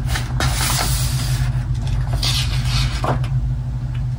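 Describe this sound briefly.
Paper pages of a coloring book rustling and sliding as a page is turned and smoothed flat by hand. The rustling comes in a few short bursts, faint, with some light ticks between them.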